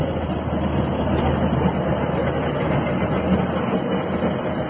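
Column of tracked armoured military vehicles driving past: a steady low engine rumble with track and road noise.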